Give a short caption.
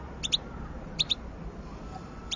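European goldfinch giving short, high-pitched call notes, about eight scattered chirps, some in quick pairs.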